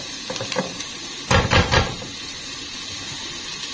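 A wooden spatula scraping lightly in a stainless steel cooking pot, then three quick, loud knocks of the spatula against the pot about one and a half seconds in.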